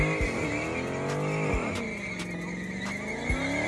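Dodge Challenger SRT's V8 doing a burnout: the rear tyres spin and squeal in a steady high screech while the engine revs rise and fall several times.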